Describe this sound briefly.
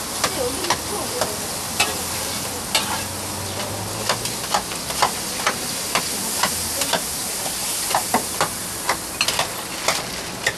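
Griddle toast sizzling, with frequent sharp taps and clicks of cooking utensils scattered unevenly throughout.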